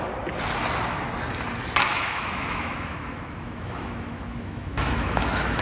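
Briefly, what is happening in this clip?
Pucks being shot with an STX Stallion HPR 2 composite hockey stick: a handful of sharp cracks of stick on puck and puck striking the boards or net, each ringing out in the big empty rink.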